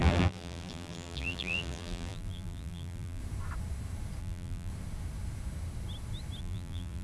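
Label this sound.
footsteps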